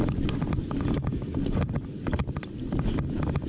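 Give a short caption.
Wind buffeting the microphone while a mountain bike rides over a rough dirt trail, with frequent knocks and rattles.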